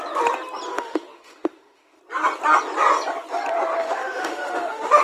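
A flock of chickens clucking and calling, with a rooster crowing among them. The sound drops out briefly about a second in.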